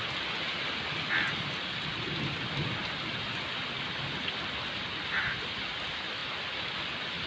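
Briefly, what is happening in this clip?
Heavy rain falling steadily on wet ground.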